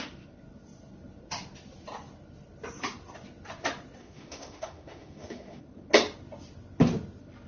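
Scattered light clicks and knocks of kitchen items being handled and set down, with two sharper knocks about two-thirds of the way in.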